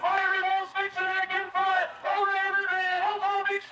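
A man's voice calling a harness race, fast and high-pitched, in a quick unbroken run of syllables whose words are hard to make out.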